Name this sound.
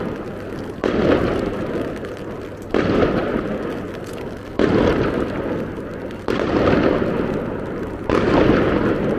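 fireworks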